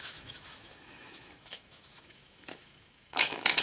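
Thin, laminated Everyday Witch Tarot cards being riffle-shuffled: a few light taps and handling of the deck, then about three seconds in a sudden, loud, rapid flutter of card edges as the two halves riffle together very smoothly.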